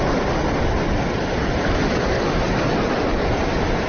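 Ocean surf as a steady, even rush of sea noise.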